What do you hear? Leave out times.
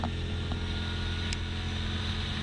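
Side-by-side UTV's engine running under way as it picks up speed, with wind and road noise growing stronger.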